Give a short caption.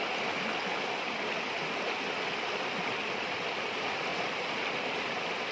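River rapids running fast over and around boulders: a steady, even rush of water.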